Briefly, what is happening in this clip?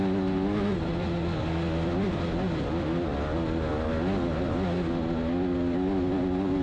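Dirt bike engine under race throttle, heard close up from a camera mounted on the bike.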